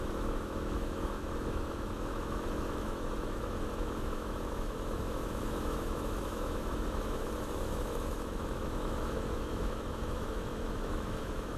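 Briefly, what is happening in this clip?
Yamaha XT250's single-cylinder four-stroke engine running at a steady cruising speed, mixed with wind and tyre noise on a gravel road.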